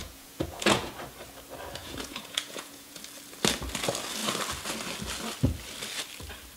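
Plastic shrink wrap being slit and peeled off a cardboard trading-card box: sharp crinkles and crackles with a few light knocks against the box. The crinkling is busiest in the second half as the wrap is pulled away and crumpled in the hand.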